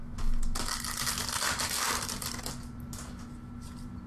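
Crinkling and rustling of trading cards and their foil pack wrapper being handled, with a few sharp clicks, mostly in the first half before fading out.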